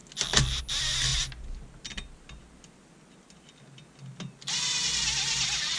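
Cordless impact driver running down the exhaust bolts that clamp a block-off plate over a chainsaw cylinder's exhaust port. It runs in two bursts, a short one about half a second in and a steadier, longer one near the end, with a few sharp clicks of tool on metal between them.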